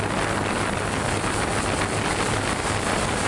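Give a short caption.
Remote-controlled multirotor drone's motors and propellers running steadily in flight, a loud, even low hum, heard from the camera mounted on the drone, with wind rushing over the microphone.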